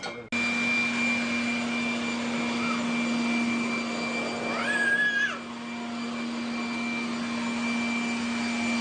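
Corded electric leaf blower running steadily, a low hum and a high whine over a rush of air, starting abruptly about half a second in. A short high-pitched child's voice rises over it about four and a half seconds in.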